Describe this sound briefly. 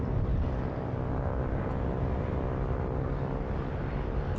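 A steady engine drone holding one pitch throughout, like a motor running at constant speed.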